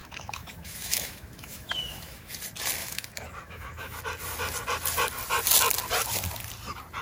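Rottweiler eating soft raw meat from a steel bowl with a few faint chewing clicks, then lifting its head and panting rhythmically from about three and a half seconds in.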